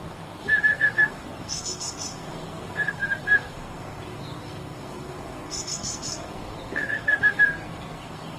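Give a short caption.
Great tit singing.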